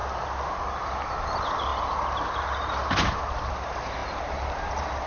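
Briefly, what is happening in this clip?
Open-air ambience.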